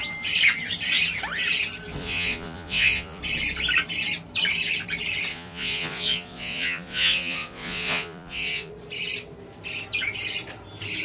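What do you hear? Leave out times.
Budgerigars chattering and squawking.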